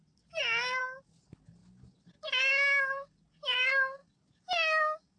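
Five meows in a row, each about half a second to a second long and sliding slightly down in pitch.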